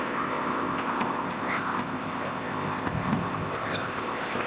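7.25-inch gauge miniature railway train running along the track, its carriage wheels making a steady rumble heard from a passenger carriage, with a few faint ticks.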